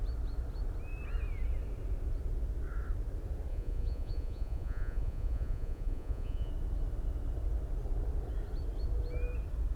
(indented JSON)
{
  "title": "urchins wood, ryedale district ... - horses and hounds ...",
  "date": "2019-09-29 07:39:00",
  "description": "horses and hounds ... don't know if this was fox hunting ... banned ... trail hunting ... drag hunting ..? opportunistic recording using a parabolic ... bird calls ... golden plover ... buzzard ... carrion crow ... red-legged partridge ... meadow pipit ... it has been mentioned that it also might be 'cubbing' ... integrating young dogs into the pack ...",
  "latitude": "54.12",
  "longitude": "-0.56",
  "altitude": "118",
  "timezone": "Europe/London"
}